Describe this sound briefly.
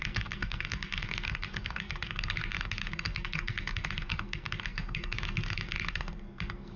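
Fast, continuous typing on a Jris65 mechanical keyboard fitted with Ktechs S2 V2 Snow tactile switches, a brass plate, PE and case foam, a gasket mount and GMK doubleshot keycaps: a loud, dense stream of key clacks.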